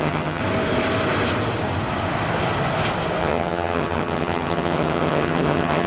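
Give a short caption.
Boeing 747 four-engine jet airliner on final approach, its engines giving a loud, steady roar with a faint whine that slides slightly lower.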